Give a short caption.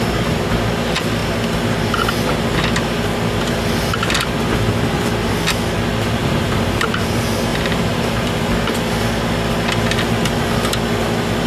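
Steady mechanical hum, like a fan or other running machine, with scattered light clicks and clinks of parts and tools being handled.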